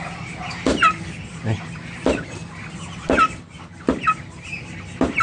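Knife chopping against a wooden tree stump while cutting a chicken's wing feathers: about five sharp strokes, roughly a second apart. Short falling calls from chickens come between the strokes.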